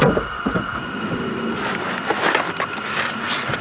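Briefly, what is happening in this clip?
Car doors being handled and shut, heard from inside the car.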